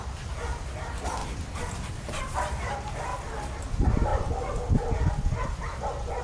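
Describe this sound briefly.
Dog barking at intervals over a steady low rumble.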